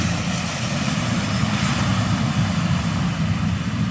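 Twin-engine turboprop airliner's engines and propellers running as it rolls along the runway past and away, a loud steady drone heaviest in the low end.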